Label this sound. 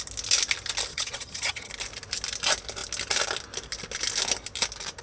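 booster pack wrapper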